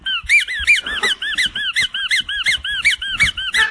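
Sophie la girafe rubber squeaky toy squeezed over and over: a quick, even run of squeaks, about three a second, each rising then falling in pitch.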